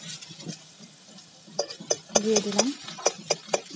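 A metal spatula stirs and scrapes chopped vegetables frying in oil in an iron kadai, over a sizzle. From about two seconds in, a quick run of sharp clicks comes as the spatula knocks against the pan.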